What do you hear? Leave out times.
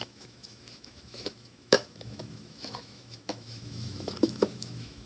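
Scattered small clicks and taps of things being handled.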